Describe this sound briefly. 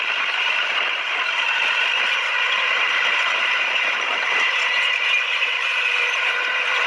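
Crawler bulldozer running, with a steady mechanical clatter and rattle from its steel tracks and running gear.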